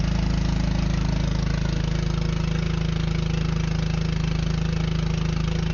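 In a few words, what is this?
lawn tractor engine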